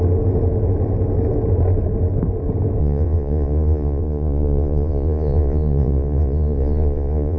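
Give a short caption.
Wind and road rumble on a bicycle-mounted action camera while riding, a loud steady noise with a few sharp clicks from bumps.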